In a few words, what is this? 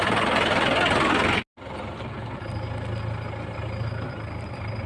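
tractor engine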